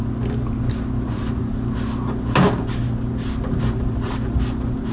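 Plastic PVC sink drain fittings being handled and fitted by hand: a single sharp knock about two and a half seconds in, then faint soft brushing sounds, over a steady low hum.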